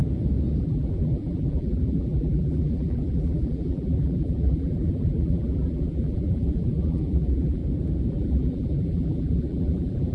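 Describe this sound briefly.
Airbus A320neo engines and airflow heard from inside the passenger cabin in flight: a steady low rumble with no change in level or pitch.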